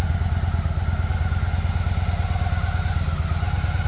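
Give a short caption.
Victory Magnum's air-cooled Freedom V-twin engine idling steadily in neutral.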